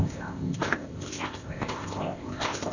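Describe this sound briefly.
Indistinct, low voices in the background with scattered sharp clicks and knocks at irregular intervals, like handling and moving about.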